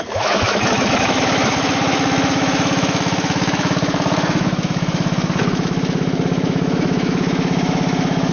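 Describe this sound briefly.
Simplicity 4208 lawn tractor's engine running steadily.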